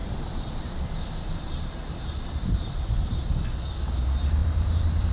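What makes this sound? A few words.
car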